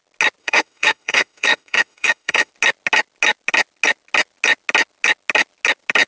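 Twin-bell mechanical alarm clock ticking steadily, about three and a half ticks a second.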